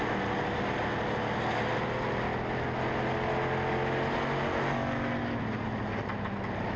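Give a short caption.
Hobby stock race car engine at full throttle on a dirt oval, heard from the car's onboard camera over a steady rushing noise. Its pitch climbs slowly.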